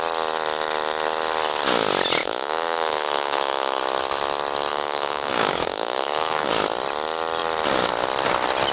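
Golf cart engine running as the cart drives along, its buzzing pitch rising and falling with speed and dropping sharply several times as it slows and picks up again.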